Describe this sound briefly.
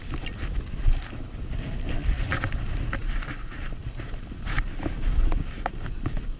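A sled sliding fast down a snowy trail: a steady rushing scrape of the sled over snow with a low rumble underneath.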